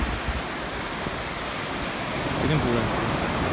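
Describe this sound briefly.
Wind gusting on the microphone.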